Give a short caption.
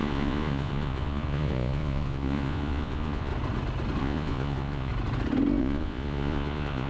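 Off-road enduro motorcycle engine running hard under the rider.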